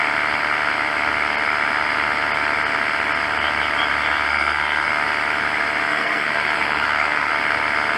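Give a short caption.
Paramotor engine and propeller running at steady power in flight, a continuous buzz that holds its pitch.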